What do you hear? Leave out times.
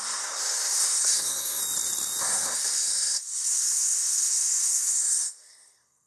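Homemade ethanol and gaseous-oxygen rocket engine test-fired.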